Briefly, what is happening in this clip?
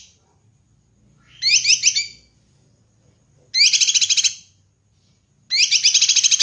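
Cucak kinoi (a green leafbird) singing at full pace.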